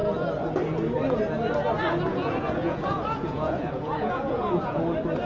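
Overlapping chatter of several voices, with a single sharp knock about half a second in.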